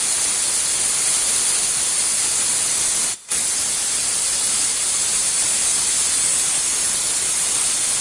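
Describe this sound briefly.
Compressed air hissing loudly and steadily while the rear drum brake is bled through a clear tube on its bleeder.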